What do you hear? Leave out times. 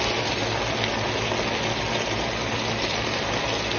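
Steady sizzling hiss of chicken and corn cooking in an aluminium pressure-cooker pot on the stove.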